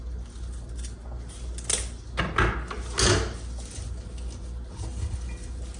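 Scissors cutting rose stems and the leafy stems rustling as they are handled on a countertop: a few sharp snips and rustles about one and a half to three seconds in, the last the loudest.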